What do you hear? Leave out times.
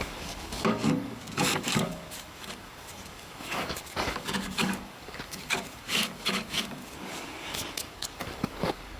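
Stovepipe being handled and fitted through a tent's stove jack: scattered scrapes, rubs and light knocks.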